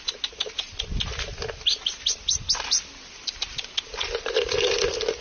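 A run of short, high-pitched chirps, with quick rising sweeps bunched about one and a half to two and a half seconds in, among scattered clicks and scuffs.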